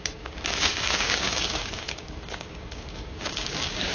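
Thin plastic bags of diamond-painting drills crinkling as a strip of sealed packets is handled and shaken. The crinkling is loudest for about a second and a half near the start, then picks up again near the end.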